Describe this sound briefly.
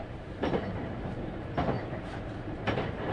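Running sound inside the motor car of a 651-series electric express train in motion.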